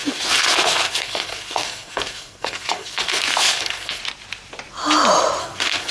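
Cardboard box being opened and rummaged through, its flaps and paper packing rustling and crackling in a quick run of scrapes. A short voice sound falls in pitch about five seconds in.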